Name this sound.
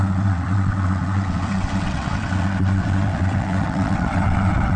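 combine harvester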